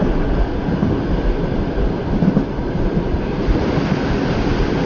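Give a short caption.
Suburban electric train running at speed, heard from inside the carriage: a steady, loud rumble of the running gear on the track.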